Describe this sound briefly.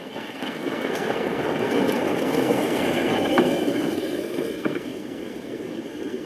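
Custom electric off-road golf cart driving over rough grass, its tyres and body rumbling and rattling.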